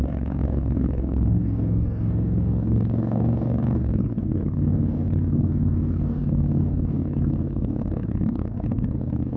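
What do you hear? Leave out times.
Triumph Scrambler 1200 XC's 1200 cc parallel-twin engine and exhaust under way.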